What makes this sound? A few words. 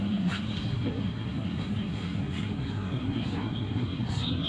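ambience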